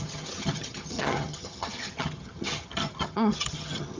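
A few knocks and clatters of things being handled, the loudest about a second in, with a short pitched vocal sound near the end.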